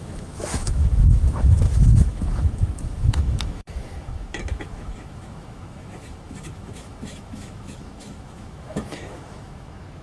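Low rumbling handling noise with a few sharp clicks for the first four seconds, then faint, scattered light clicks as a bolt is turned by hand into the freshly re-threaded heat riser bolt hole of an exhaust manifold, the new threads holding.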